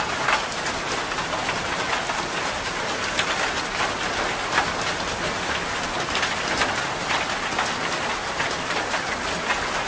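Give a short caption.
Rain falling steadily: a dense, even hiss of many drops splashing, with individual drop ticks scattered through it.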